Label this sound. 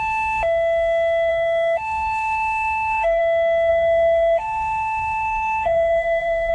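crossing siren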